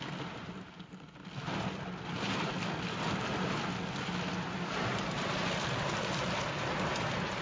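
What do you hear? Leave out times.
Heavy rain falling on a car's windshield and roof, heard from inside the car: a dense hiss of drops with scattered sharper hits and a steady low hum underneath.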